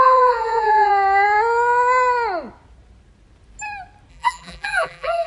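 Husky puppy howling: one long wavering howl that breaks off about two and a half seconds in, then a short pause, a few brief yips, and the start of another howl near the end.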